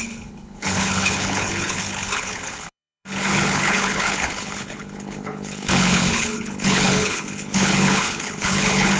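Kelani Komposta KK100 shredder running and chopping leafy branches fed into its chute. A steady motor hum swells into a louder burst of cutting noise each time a branch goes in, about once a second through the second half. The sound cuts out for a moment about a third of the way in.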